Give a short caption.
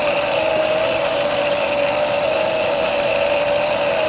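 Electric motors of a motorized fire-tornado rig running with a steady hum, over an even rushing noise.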